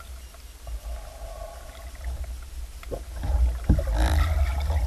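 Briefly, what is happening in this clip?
Underwater water noise picked up by a camera in a waterproof housing on a speargun.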